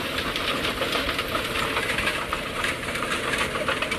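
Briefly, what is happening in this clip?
John Deere 8295R tractor's diesel engine running under load as it pulls a KMC 6-36 peanut digger-inverter through dry, hard ground, with the inverter's continuous rattling and clattering of chains, steel and soil.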